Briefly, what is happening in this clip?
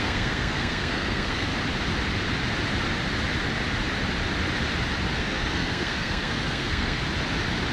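Steady, even rushing noise that does not change, with no distinct events.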